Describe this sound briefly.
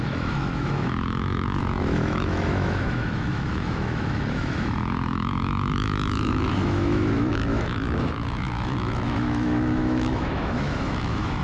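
Motocross dirt bike engine revving up and falling back over and over as the bike accelerates and shifts around the track.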